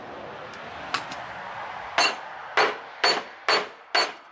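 Half-inch pneumatic impact wrench running steadily on a transmission yoke flange nut for about two seconds. Then come sharp, ringing metal clinks, about two a second.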